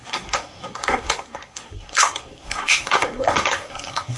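Clear plastic packaging crinkling and crackling in quick, irregular clicks as hands rummage in it.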